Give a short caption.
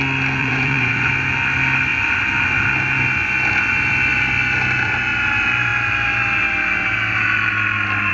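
Onboard sound of a radio-controlled airplane's motor and propeller running hard with a steady high whine.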